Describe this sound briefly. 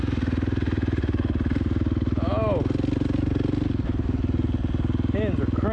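KTM dirt bike engine running under way on a trail ride.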